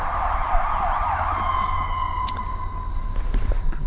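Emergency-vehicle siren wailing, its pitch sweeping up and down and then settling into one steady tone about one and a half seconds in.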